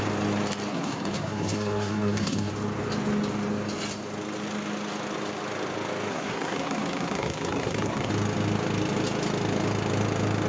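Cub Cadet XT1 Enduro riding mower's Briggs & Stratton engine running steadily under load, with the 42-inch deck's blades engaged and cutting grass.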